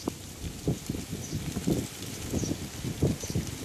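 Irregular low rustling and bumping on the microphone, like wind buffeting or handling, with a few faint, short high calls from thrushes.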